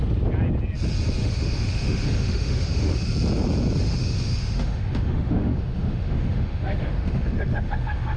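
Boat engine and wind on the microphone rumbling steadily. From about a second in, a high-pitched whine holds for about four seconds, typical of a trolling reel's drag giving line to a fish.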